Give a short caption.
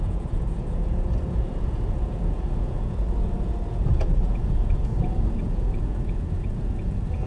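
Steady low rumble of road and engine noise inside a moving car, picked up by a dashcam microphone.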